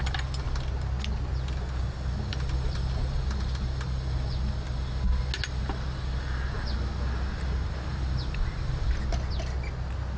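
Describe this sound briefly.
Eating curry snails: short sucking clicks and smacks as the snail meat is pulled from the shells.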